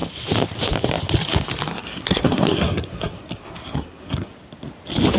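Irregular crunching and crackling rustle of garden plants and leaves being moved through.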